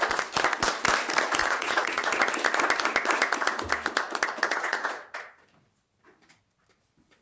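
Applause from a small group of people clapping, which dies away about five seconds in, followed by a few faint shuffling sounds.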